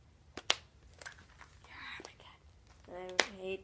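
A few sharp plastic clicks and light rustling as a small plastic Easter egg is handled and opened, two of the clicks close together a little over half a second in. A voice starts about three seconds in.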